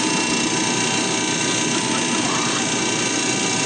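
Steady machine drone from a mechanical bull ride, running without a break and carrying several faint steady whining tones.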